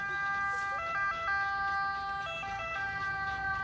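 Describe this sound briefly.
Italian ambulance two-tone siren, its notes stepping between high and low pitches, over the low rumble of engines in stop-and-go traffic.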